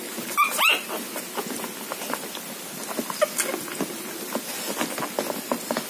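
Newborn Havanese puppies nursing: two short high squeaks about half a second in, then faint soft clicks of suckling and shuffling.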